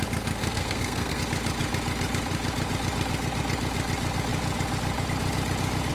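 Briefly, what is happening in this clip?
Engine idling sound, steady, with rapid even firing pulses over a low hum.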